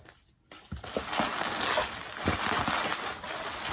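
Plastic bubble wrap crinkling and crackling as a wrapped item is handled and pulled out of a box, starting about a second in.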